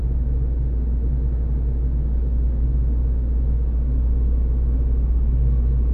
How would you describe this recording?
In a railway carriage, from Linnei Station toShiliu Station